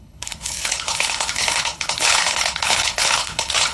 Sound effects > Objects / House appliances
Hair Dryer cord 1
A hair dryer cord is pulled out of the body of a hairdryer from its retracted position.